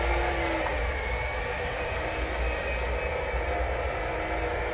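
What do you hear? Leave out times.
Electric wheelchair motor whirring steadily as the chair drives, with a whine that rises as it gets going.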